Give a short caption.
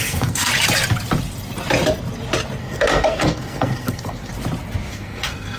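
Hands pressing and patting sticky keto pizza dough flat in a metal baking tray.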